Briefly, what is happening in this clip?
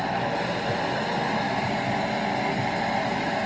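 Bissell 2-in-1 stick vacuum running: a steady motor hum under an even hiss of air, unchanging throughout.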